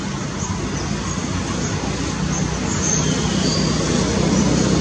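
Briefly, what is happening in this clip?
Steady road-traffic noise that swells and eases.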